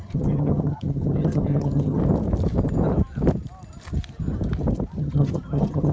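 Indistinct chatter of a group of people over a rough, irregular low rumble.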